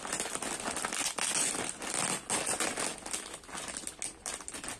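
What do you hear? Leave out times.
Clear plastic poly bag crinkling in irregular bursts as hands open it and draw out a folded knitted garment.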